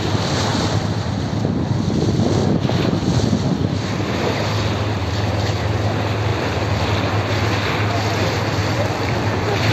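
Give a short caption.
Car ferry under way on a river: the vessel's engine drones steadily low, over the rush of water along the hull, with wind buffeting the microphone in gusts.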